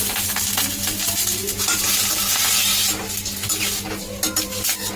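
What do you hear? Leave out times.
Metal spatula scraping and clinking against a wok as pieces of fried egg are lifted out, with hot oil sizzling underneath.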